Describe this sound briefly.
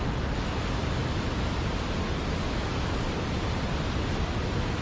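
Steady rushing of whitewater pouring over a river waterfall and through the rapids below.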